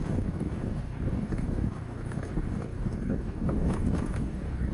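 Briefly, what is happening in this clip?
Steady low rumble of a vehicle travelling over a broken, potholed gravel road, with frequent knocks and rattles from the bumps.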